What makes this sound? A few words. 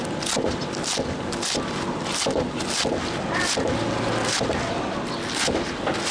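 wok spatula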